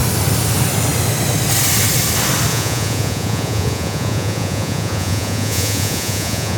Recorded with a Zoom H6 in MS recording mode.